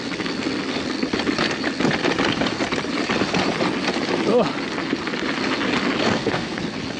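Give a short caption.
Mountain bike riding down a dirt trail: a steady rush of tyre and trail noise with frequent clicks and rattles from the bike over bumps.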